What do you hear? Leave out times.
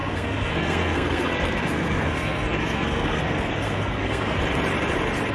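Car engine idling, a steady low rumble with hiss heard from inside the car.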